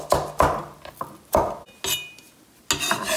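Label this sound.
knife chopping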